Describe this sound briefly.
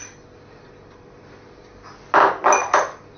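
A metal spoon clinking against a small bowl.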